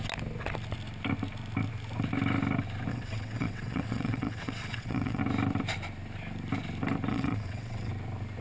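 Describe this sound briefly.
Outboard motor on a 20-foot skiff running at a steady pitch.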